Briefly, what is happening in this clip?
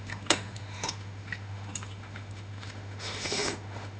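A person eating miswa noodle soup from a spoon.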